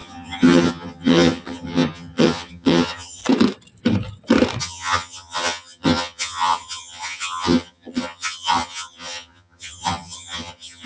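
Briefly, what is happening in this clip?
Hard ice being bitten and crunched between the teeth, close up.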